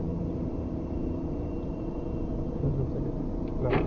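A car driving, heard as a steady low rumble of engine and road noise. A brief sharp sound comes shortly before the end.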